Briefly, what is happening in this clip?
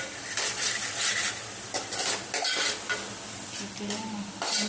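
Steel spoon scraping and clinking against a stainless steel pot while a thick ground masala paste with chilli powder, turmeric and salt is stirred and sautéed. The strokes are irregular.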